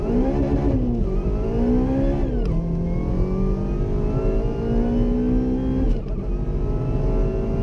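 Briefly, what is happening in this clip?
Honda Civic Si's 2.0-litre four-cylinder engine, heard from inside the cabin, pulling at full throttle from first through fourth gear. The note climbs in pitch and drops sharply at three quick flat-foot shifts, where the Hondata ECU cuts the fuel injectors with the clutch in and the throttle held open.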